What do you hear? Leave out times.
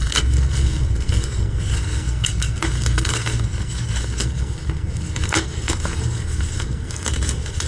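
Black bubble-wrap plastic packaging being slit with a snap-off utility knife and torn and peeled open by hand: irregular crinkling, tearing and crackling, with a few sharp louder snaps, over a steady low hum.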